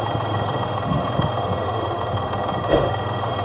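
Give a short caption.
An engine running steadily at idle.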